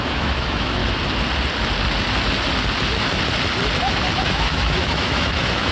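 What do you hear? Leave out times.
Jets of a ground-level pop-up fountain spraying up and splashing back onto wet stone paving, a steady patter of falling water.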